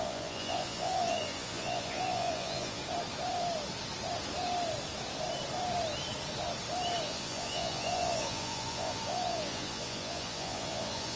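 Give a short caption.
Spotted doves cooing: a long run of short, low coos that rise and fall, repeated over and over. Runs of faint, high chirping notes from another bird sit above them.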